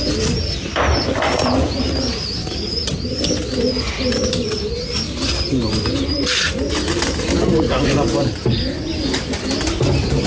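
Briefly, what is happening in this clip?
Domestic pigeons cooing continuously in a low, wavering chorus, with scattered sharp clicks and rattles from a wire pigeon cage being handled.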